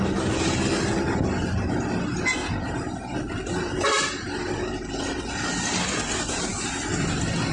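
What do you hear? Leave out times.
Engine running and road noise heard from inside a moving vehicle in traffic.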